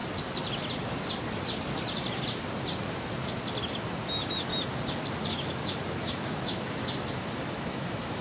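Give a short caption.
Waterfall's steady rush of water.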